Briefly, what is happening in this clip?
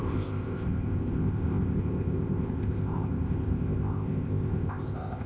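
Interior of a ScotRail Class 158 diesel multiple unit running at speed: steady underfloor diesel engine drone and wheel-on-rail rumble.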